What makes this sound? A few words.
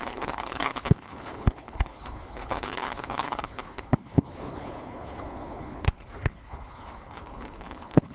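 fireworks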